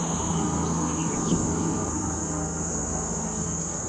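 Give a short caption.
Steady high-pitched drone of an insect chorus.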